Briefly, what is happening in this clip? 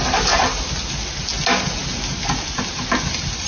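Burgers and sausages sizzling on a gas barbecue grill.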